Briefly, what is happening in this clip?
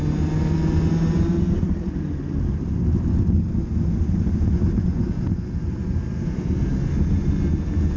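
Racing kart engine heard from onboard at race pace.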